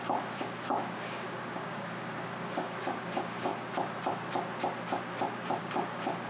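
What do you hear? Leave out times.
Chef's knife finely shredding cabbage on a plastic cutting board.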